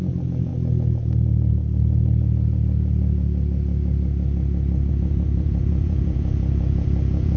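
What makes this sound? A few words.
car engine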